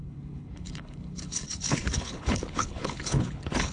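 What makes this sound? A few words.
pliers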